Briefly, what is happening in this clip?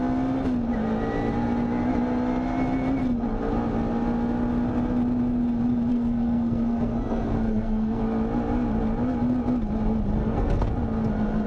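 Peugeot 106 Rallye's four-cylinder engine heard from inside the cabin, held at high revs under hard acceleration, its pitch climbing slowly through each gear and dipping briefly at gear changes several times.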